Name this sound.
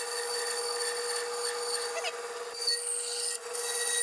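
band saw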